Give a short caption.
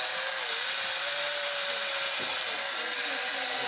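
Chainsaw cutting into a block of ice, running at a steady pitch that dips briefly a few times as the blade bites, over a constant hiss.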